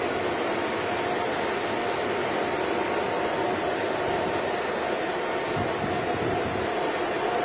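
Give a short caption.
Cooling fans of a room full of Antminer ASIC cryptocurrency miners and the air rushing through their ducting.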